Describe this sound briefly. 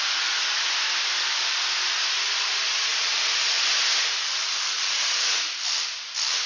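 Supercharged engine of a super modified two-wheel-drive pulling truck running at full throttle on a pull.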